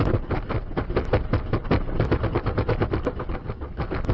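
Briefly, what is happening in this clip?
A vehicle running off the road over rough ground into brush.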